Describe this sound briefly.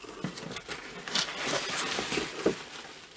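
Bagged comic books being handled: plastic comic sleeves rustling and sliding against each other, with a couple of light taps as a comic is set down on the pile.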